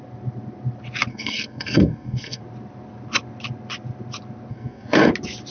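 Trading cards being handled and laid on a table: scattered light ticks and rustles, with two duller knocks, one about one and a half seconds in and one about four and a half seconds in. A faint steady hum runs underneath.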